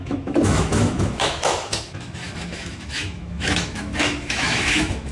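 Short scraping and rubbing strokes of hard material being handled, in two bursts with a lull in between.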